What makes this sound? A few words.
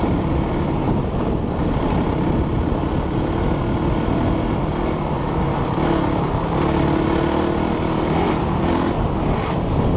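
dirt bike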